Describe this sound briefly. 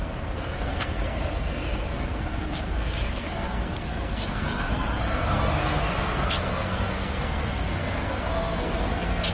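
Lamborghini Murciélago LP650-4 Roadster's V12 idling with a steady low rumble, scattered with short sharp ticks.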